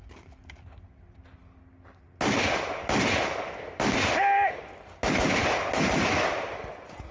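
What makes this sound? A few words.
shotgun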